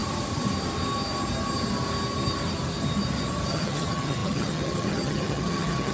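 Steady mechanical hum of shop background noise, with a faint constant high whine running through it.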